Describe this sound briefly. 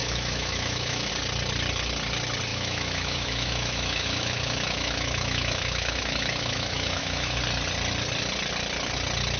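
Engine of an outrigger pump boat running steadily under way, with a constant hiss and splash of water from the spray thrown up along the outrigger floats.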